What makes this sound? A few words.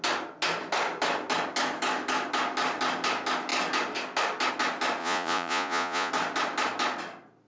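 hammer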